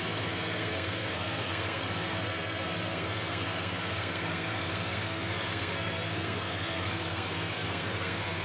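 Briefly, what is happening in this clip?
Volvo Penta TAMD74EDC turbocharged marine diesel engines running steadily with the boat under way, heard loud and close through the open engine hatch, over a steady rush of noise.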